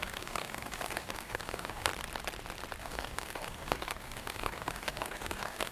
Reinsfeld, Deutschland - Regen prasselt auf Einmannzelt
Beste Aufnahme aus drei im Einmannzelt verbrachten Regentagen. Highlights: dickere Tropfen bei 21.8s und 38s; meine Lieblingsstelle jedoch bei 0h 01 min 13.150: ein besonders dickes und dadurch prägnant klingendes Exemplar eines Tropfens.